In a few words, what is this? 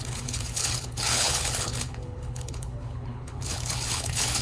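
plastic wrapper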